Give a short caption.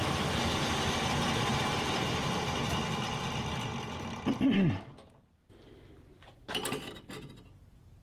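Belt grinder running with a piece of circular-saw-blade steel pressed against the sanding belt, grinding the knife blank to shape.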